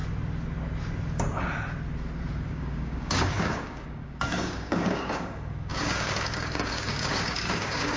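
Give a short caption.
Steel tie-down chain and a lever chain binder being released.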